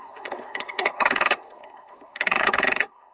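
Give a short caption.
Wood chisel paring splintered wood from painted door trim by hand.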